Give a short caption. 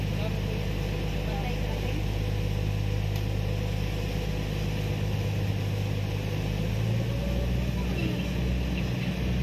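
Ferry engines running with a steady low drone under a wash of broad noise.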